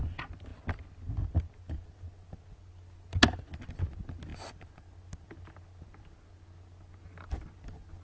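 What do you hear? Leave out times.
Handling noise from a handheld camera being swung and carried about: scattered clicks, knocks and rustling.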